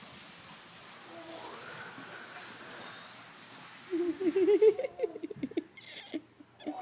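Plastic laundry basket sliding across carpet with a steady hiss that stops abruptly about five seconds in. Just before it stops, a baby's voice calls out in a few short rising and falling squeals, followed by a few light knocks.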